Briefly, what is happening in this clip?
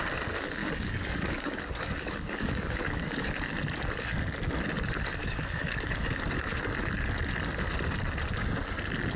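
Mountain bike riding down a rough, rocky trail: tyres crunching over dirt and stones, with constant small knocks and rattles from the bike.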